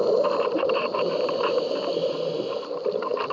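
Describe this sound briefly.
Scuba regulator breathing heard underwater.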